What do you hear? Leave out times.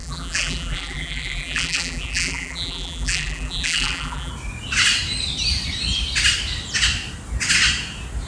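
Birds singing and calling in a park's trees, many short chirps and calls overlapping.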